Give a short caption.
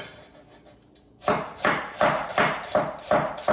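Meat cleaver chopping garlic and shallots on a wooden cutting board, mincing them.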